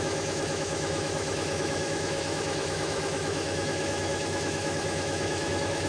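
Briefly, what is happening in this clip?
Electric drill driving a homemade belt-sharpening rig, its motor running at a steady speed with a constant whine over the hiss of the running abrasive belts.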